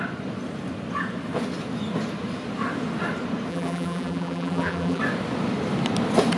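EP07 electric locomotive hauling a passenger train as it pulls in, its rumble growing steadily louder as it comes closer, with a few sharp clicks near the end. A dog barks repeatedly, in short pairs, through it.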